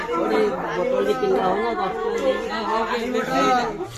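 Several voices talking over one another: indistinct chatter.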